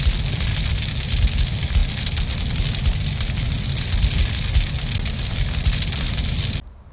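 Wood campfire burning up close: a dense, rapid crackling of the burning logs over a low rumble. It cuts off abruptly near the end.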